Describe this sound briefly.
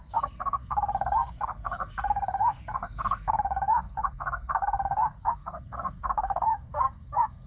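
White-breasted waterhen calls.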